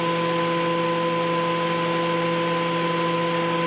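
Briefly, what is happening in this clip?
DeWalt DW734 thickness planer running with a steady whine while a long board feeds through on a light pass.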